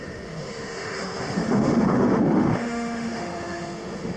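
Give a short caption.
Electric RC model plane's brushless motor and 13x8 propeller whining in flight.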